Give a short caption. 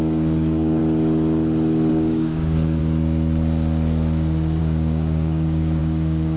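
Cabin drone of a small propeller plane's engines in flight, steady and loud, its pitch stepping slightly a few times as power is adjusted on the approach.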